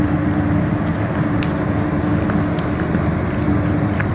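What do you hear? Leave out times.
Steady rushing drone of an electric ducted-fan RC jet in flight, with a steady hum underneath and a few faint ticks.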